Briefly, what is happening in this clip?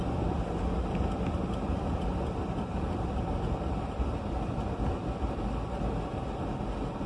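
Steady vehicle cabin noise while driving slowly on a gravel road.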